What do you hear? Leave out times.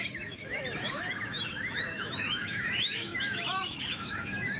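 White-rumped shama singing continuously: a fast, varied stream of whistles, trills and chattering phrases, over a low steady hum.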